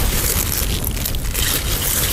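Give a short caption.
Wild garlic flower stalks being picked by hand: faint rustling of the plants with a few sharp snaps as stems break.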